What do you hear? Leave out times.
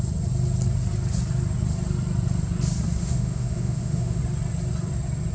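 A steady low engine-like rumble under a constant high-pitched whine, with a few brief high chirps.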